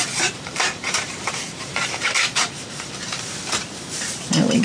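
A paper notebook being slid back into its card cover by hand: light rustling and scraping of paper and card, with scattered soft taps and one sharp click about half a second in.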